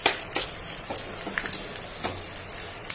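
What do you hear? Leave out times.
Dried red chillies frying in a small pan of hot oil with mustard seeds, cumin and urad dal: a steady sizzle with scattered sharp pops.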